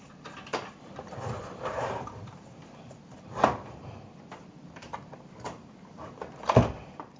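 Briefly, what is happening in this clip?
Plastic JVC GR-SXM250U camcorder being handled while a power cable's barrel plug is pushed into it: rustling and scattered small clicks.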